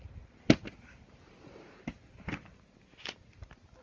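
Handling noise on a handheld phone's microphone: a few sharp clicks and knocks, the loudest under a second in and three softer ones later, over a quiet room.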